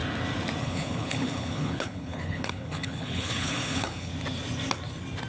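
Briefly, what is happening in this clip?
Plastic toy packaging being handled and opened close to the microphone.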